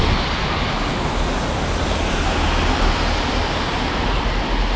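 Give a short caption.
Steady downtown street traffic: an even hiss of passing vehicles over a low rumble.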